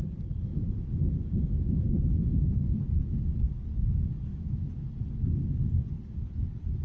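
Steady rain falling on wet pavement, with a low rolling rumble of thunder that swells a second or so in and eases off near the end.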